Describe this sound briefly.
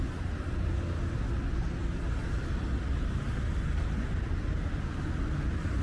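City street traffic: cars passing on a wet road, with a steady low rumble underneath.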